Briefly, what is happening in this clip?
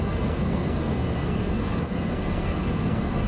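UH-60 Black Hawk helicopter's twin turboshaft engines and rotor running steadily on the ground, heard from inside the open cabin. A high turbine whine sits over a heavy low rumble.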